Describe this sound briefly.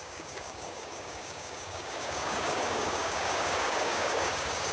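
Seaside outdoor ambience.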